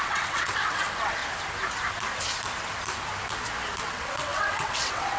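Soccer ball bouncing on a hard tennis court and being kicked: a run of sharp smacks about two a second through the middle, with a few scattered ones before and after.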